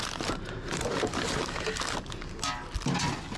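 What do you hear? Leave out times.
Rummaging through a wheelie bin of recycling: plastic wrapping and bags rustling and crinkling while tins and bottles knock and clatter together as items are pulled out.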